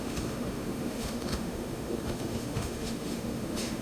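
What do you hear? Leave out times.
Tarot cards being handled and slid past one another in the hands.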